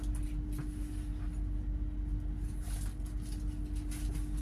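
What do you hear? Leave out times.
Running noise heard inside a GWR Class 800 express train at speed: a steady low rumble of the wheels on the rails with a constant hum, and scattered light clicks and rattles.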